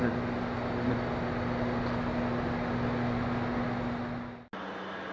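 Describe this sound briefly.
Steady drone of factory machinery with a low humming tone.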